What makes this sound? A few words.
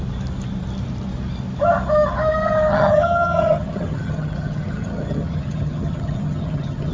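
rooster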